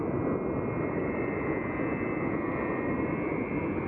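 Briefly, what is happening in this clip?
Ilyushin Il-76 transport's four turbofan engines as it flies in low on approach.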